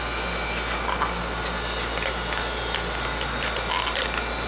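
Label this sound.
plastic bottle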